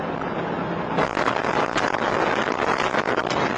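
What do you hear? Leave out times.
Dashcam recordings of vehicles driving at speed: steady road and wind noise.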